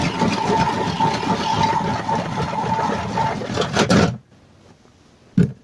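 Casdon Washmatic toy washing machine running with a steady whir as its drum turns, cutting off suddenly a little over four seconds in. A couple of sharp plastic clicks follow near the end as its buttons are handled.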